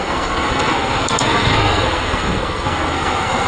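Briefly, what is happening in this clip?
Honda CG 160's single-cylinder four-stroke engine running at low revs as the motorcycle rolls slowly.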